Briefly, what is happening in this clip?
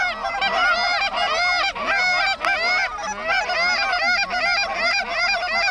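Flock of Canada geese honking, a dense chorus of many overlapping calls that barely lets up.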